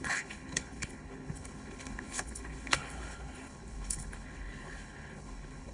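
Oracle cards being handled and laid down on a cloth-covered table: a few short, sharp clicks and light rustles of card stock, the sharpest a little past two and a half seconds in, over a faint steady low hum.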